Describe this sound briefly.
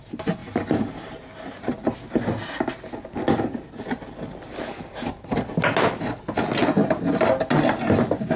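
Battery cable being pushed and pulled to get slack to a terminal: irregular rubbing and scraping with scattered clicks and knocks.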